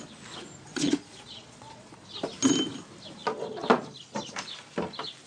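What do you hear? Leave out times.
Farmyard sounds.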